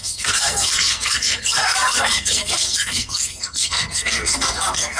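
Knife blade scraping the scales off a large hamour grouper: quick, repeated rasping strokes against the skin.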